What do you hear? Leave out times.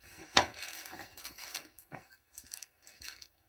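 Paper tearing and crinkling in a series of short bursts.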